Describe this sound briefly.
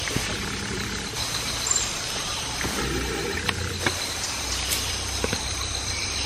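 Forest ambience.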